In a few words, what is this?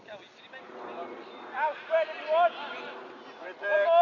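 shouting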